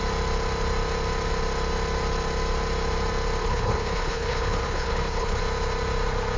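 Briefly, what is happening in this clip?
Yamaha FZ-07's 689 cc parallel-twin engine running at a steady cruise, with a low wind rumble underneath.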